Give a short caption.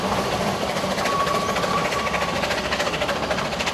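Narrow-gauge steam locomotive working a passenger train past at close range: fast steady chuffing with wheel and rod clatter, growing louder as it nears, with a thin high tone coming and going.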